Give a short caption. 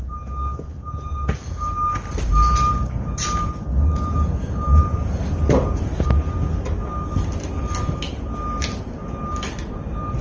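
A vehicle's reversing alarm beeping steadily at one pitch over a low engine rumble.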